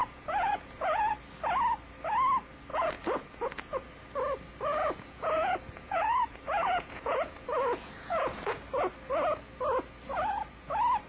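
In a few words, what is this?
guinea pig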